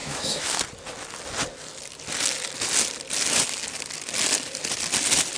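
Plastic potato grow bag crinkling in irregular bursts as it is handled.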